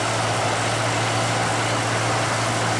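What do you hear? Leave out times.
Small narrow-gauge diesel locomotive's engine running with a steady, unchanging drone under a loud hiss.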